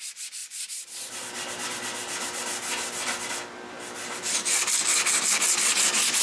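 Hand-sanding a mahogany table leaf with 320-grit gold sandpaper in quick back-and-forth strokes, smoothing the dried shellac seal coat. The scraping gets louder about halfway through.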